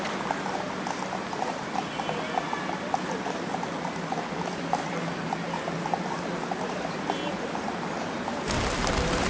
Speakers Corner on a Weekday - July 15, 2009. Unit 2 Architectural Association
UK, 15 July